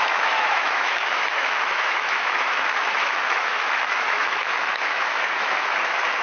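Audience applause, dense and steady, easing off slightly toward the end.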